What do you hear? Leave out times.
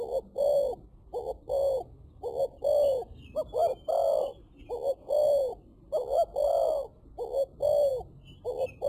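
Spotted dove cooing over and over in short repeated coo phrases, one phrase after another.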